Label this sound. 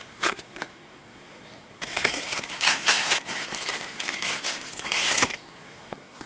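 rustling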